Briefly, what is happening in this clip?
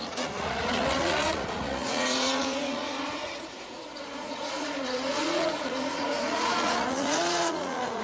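Toyota 2JZ inline-six in a swapped BMW E36 revving up and down under throttle while drifting, its pitch rising and falling again and again, with tyres screeching and sliding on the tarmac.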